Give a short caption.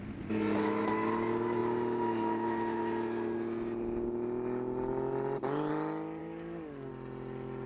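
Car engine heard from inside the cabin, held at steady revs.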